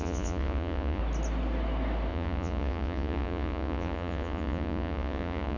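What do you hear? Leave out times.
Steady outdoor rushing noise with a heavy low rumble, over which small birds give brief high chirps and trills several times.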